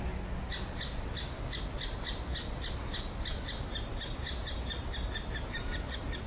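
Great spotted woodpecker nestling calling from inside the nest hole: a fast, even run of short, high, sharp calls, about six to seven a second.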